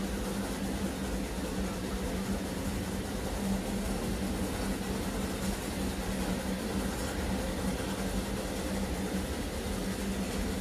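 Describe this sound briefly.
Dixiana, a Lima Shay geared steam locomotive, and its train running along narrow-gauge track, heard from aboard: a steady rumble with a constant low hum.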